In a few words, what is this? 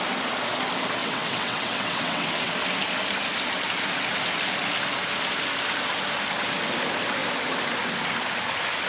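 running water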